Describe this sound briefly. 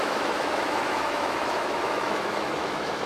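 Excavator engines running steadily as the machines dig in mud, a continuous heavy drone.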